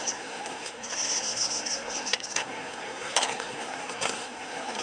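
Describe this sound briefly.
Hand-tool work on a car's AC compressor mounting bolts: scattered metal clinks and knocks, with a few short spells of rapid clicking as the bolts are worked loose and the compressor is lifted free.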